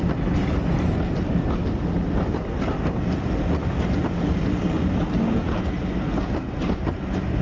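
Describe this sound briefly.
Steam-hauled passenger train passing close by: GWR Castle Class 4-6-0 no. 4079 Pendennis Castle with a rake of coaches.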